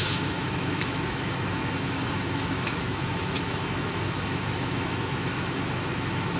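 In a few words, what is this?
air rifle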